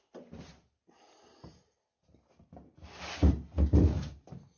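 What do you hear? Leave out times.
Camera handling noise as it is carried and set down.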